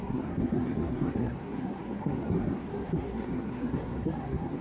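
A marker writing on a whiteboard: faint, short, irregular strokes.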